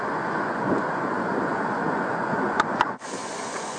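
Steady rush of hurricane-driven seawater and surf washing and foaming over the ground, with wind noise. Two sharp clicks come a little past two and a half seconds in, then the sound breaks off briefly and goes on as a steady rush of breaking surf.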